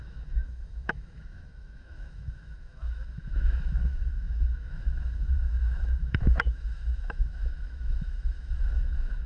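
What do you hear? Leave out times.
Sliding downhill over hard, wind-crusted snow, heard through an action camera's microphone: a low, uneven rumble of wind buffeting and snow scraping.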